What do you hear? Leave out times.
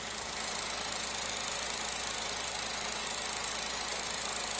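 16mm film projector running steadily: an even mechanical whirr and clatter with hiss, unchanging throughout.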